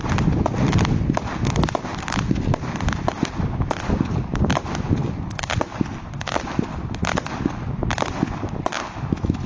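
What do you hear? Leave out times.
Brothers Pyrotechnics Fireworks Crazy Mini, a 100-shot consumer firework cake, firing shot after shot in rapid succession.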